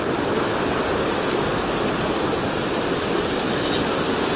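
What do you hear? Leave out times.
Wind rushing over the microphone of a mountain bike riding down a muddy dirt track: a steady rush.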